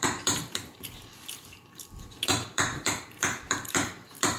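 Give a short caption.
Close-up eating sounds: a metal fork clinking and scraping in a bowl of macaroni, with chewing, in bursts of many quick clicks separated by short lulls.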